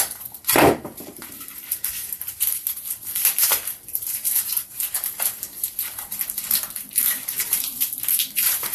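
Plastic wrapping and styrofoam packing being picked at and torn open by hand: a run of short, scratchy crinkling and tearing noises, with a louder crackle about half a second in.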